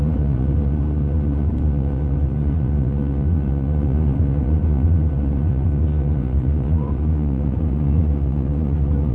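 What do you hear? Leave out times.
Jet airliner cabin noise during the descent to land: a loud, steady roar of engines and rushing air, with a steady low hum running through it.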